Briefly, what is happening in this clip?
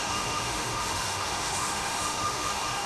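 A 1¼-inch end mill cutting a keyway in a metal gearbox shaft under flood coolant, on what is likely the finishing pass to width.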